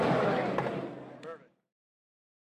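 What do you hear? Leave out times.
Indistinct voices and chatter echoing in a gym, fading out steadily.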